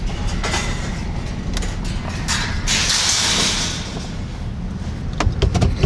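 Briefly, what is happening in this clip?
Pickup truck cab while rolling slowly over dirt.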